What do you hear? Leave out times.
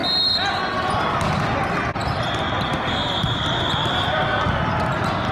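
Volleyball rally in a large, echoing hall: sharp smacks of the ball being struck, over a steady din of players' voices from the surrounding courts.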